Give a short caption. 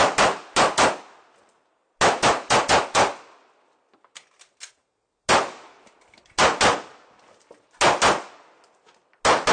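Handgun fired in rapid strings.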